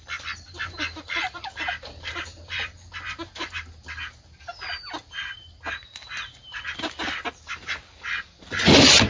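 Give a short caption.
Backyard chickens clucking in quick, short notes.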